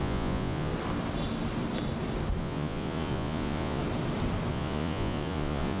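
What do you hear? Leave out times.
Steady rumble and hiss inside a packed MRT commuter train car, with a low murmur of passengers.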